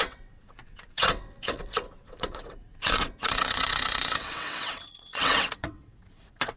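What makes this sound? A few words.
impact wrench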